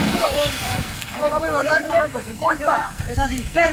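Splash of a person jumping from a tree branch into the water, right at the start, followed by voices talking and calling out.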